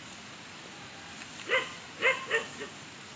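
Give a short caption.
A dog barking: about five short barks at irregular intervals, two of them in quick succession.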